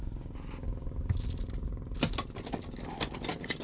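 A small boat engine runs steadily throughout. From about halfway through comes a quick run of sharp clicks and knocks from handling the just-landed emperor fish and its tackle on the boat.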